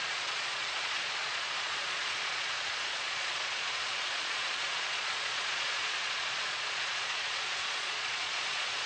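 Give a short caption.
OO-gauge model railway coaches rolling over the track, a steady, even rushing noise as a long train runs past without stopping.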